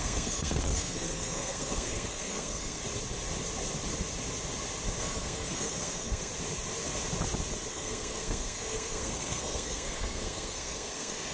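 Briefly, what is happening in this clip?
Passenger train running along the track, heard from inside a carriage: a steady rumble and hiss of wheels on rail, with a few sharp knocks now and then.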